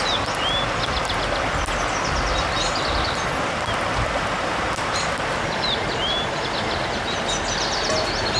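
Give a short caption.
Outdoor ambience of a flowing river: a steady rush of water with small birds chirping and trilling now and then, and a handful of sharp single snaps from a wood fire crackling.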